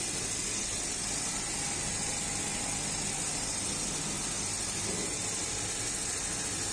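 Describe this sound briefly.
CNC roll grinding machine running steadily as it grinds a TC roll: the grinding wheel's motor hums with a steady high hiss, and coolant splashes at the wheel.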